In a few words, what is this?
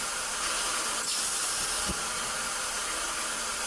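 press machine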